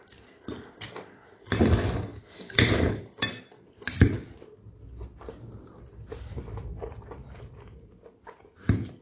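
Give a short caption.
Knife and fork cutting through a crispy breaded cutlet on a ceramic plate: repeated crunchy scraping bursts as the blade saws through the crust, with a few sharp clinks of metal cutlery against the plate.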